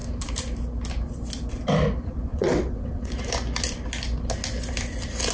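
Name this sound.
foil wrapper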